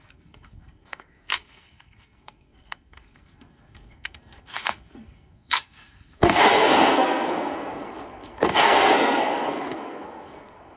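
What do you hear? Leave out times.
Semi-automatic AR-style rifle on a 3D-printed PLA lower receiver being fired: a few clicks.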